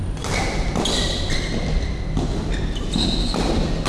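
Badminton rally: the sharp crack of rackets hitting the shuttlecock several times, with sneakers squeaking briefly on the court floor in between.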